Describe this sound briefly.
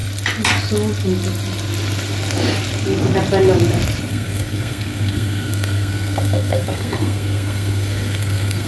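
Sliced onions sizzling as they fry in oil in a stainless-steel pressure cooker, with a steady low hum underneath.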